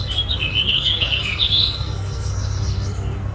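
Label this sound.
songbird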